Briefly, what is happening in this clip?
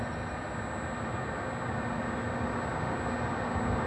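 FS E.402B electric locomotive approaching, its running noise growing steadily louder over a steady electrical hum.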